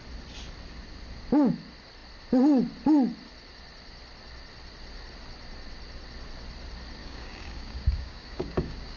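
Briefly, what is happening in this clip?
Owl hoots: a single hoot.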